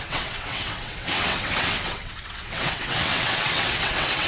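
Rustling noise that swells and fades several times, loudest from about three seconds in.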